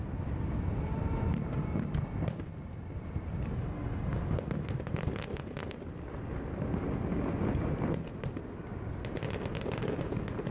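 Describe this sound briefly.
Aerial fireworks display: shells bursting one after another with dense crackling over a low rumble.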